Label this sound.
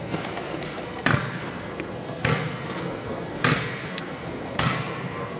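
basketball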